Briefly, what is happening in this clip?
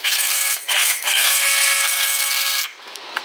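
A parts-washer pump hums steadily while the engine's cylinder barrel is scrubbed in it, with a few light knocks.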